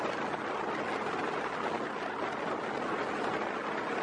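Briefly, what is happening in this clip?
Steady wind rushing over the microphone, an even, unbroken noise.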